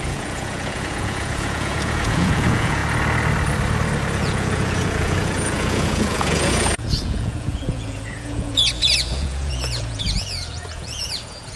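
A vehicle engine idling with a steady low hum under a noisy rush, cut off suddenly about six and a half seconds in. After that, birds chirping with quick rising and falling calls.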